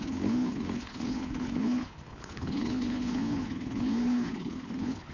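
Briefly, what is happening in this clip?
Dirt bike engine running and revving up and down again and again with the throttle, with a few short drops where the throttle closes.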